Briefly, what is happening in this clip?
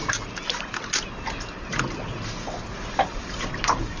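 Water lapping and slapping against the hull of a small boat.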